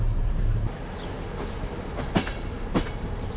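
Regional passenger train running: a heavy low rumble in the carriage, which drops to a lighter running sound about half a second in. Two sharp clacks of the wheels come about half a second apart near the end.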